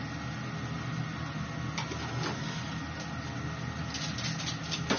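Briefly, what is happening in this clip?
Teriyaki sauce simmering and bubbling around chicken pieces in a frying pan.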